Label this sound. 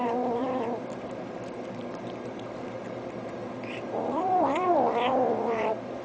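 cat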